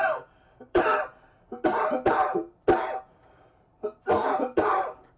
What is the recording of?
Sound effects > Human sounds and actions
HMNCough-Blue Snowball Microphone, CU Thru Didgeridoo Nicholas Judy TDC
Someone coughing through a didgeridoo.
Blue-brand, cough, didgeridoo, Blue-Snowball